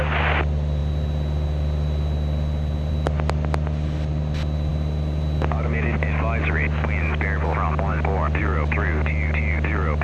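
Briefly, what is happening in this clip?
Steady drone of a Cessna 177 Cardinal's single piston engine and propeller in flight, heard inside the cabin, with no change in pitch.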